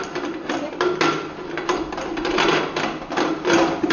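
Metal pressure cooker lid being twisted and worked into its locking notches on the pot, giving a string of irregular metal clicks and scrapes as its handle is brought round to meet the pot's handle.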